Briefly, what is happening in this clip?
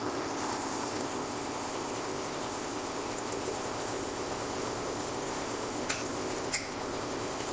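Curry cooking in a metal pot with a faint steady hiss.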